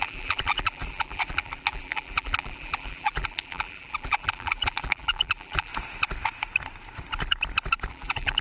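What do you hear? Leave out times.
ATV engine running as the quad is ridden over a rough dirt road, with constant rattling and knocks from the bumps.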